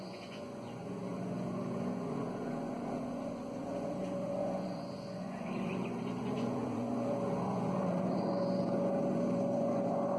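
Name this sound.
helicopter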